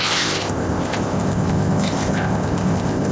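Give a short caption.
Steady soft outdoor background hiss.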